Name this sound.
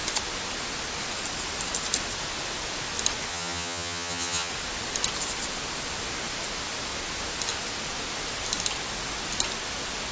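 mouse clicks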